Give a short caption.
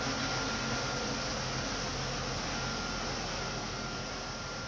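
Tissue paper making machinery running steadily.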